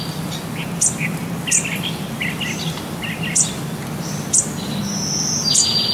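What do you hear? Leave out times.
High-pitched bird-like chirps and sweeps, two buzzy trills and a run of short sharp clicks.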